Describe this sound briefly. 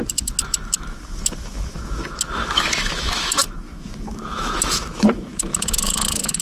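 Fishing reel clicking: scattered single clicks.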